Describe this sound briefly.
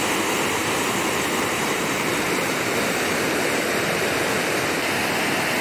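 Steady rushing of a flood-swollen river.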